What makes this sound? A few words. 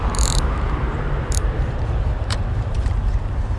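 road traffic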